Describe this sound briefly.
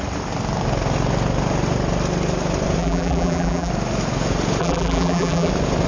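Go-kart's small engine running hard under throttle, heard from the driver's helmet, with a few brief dips as the throttle is lifted for corners.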